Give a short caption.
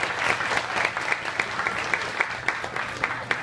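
Audience applauding.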